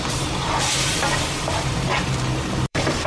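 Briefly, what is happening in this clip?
Spiced tomato-onion masala with butter sizzling and frying in a pan, cooking down until the butter separates out as oil. A wooden spoon stirs and scrapes it.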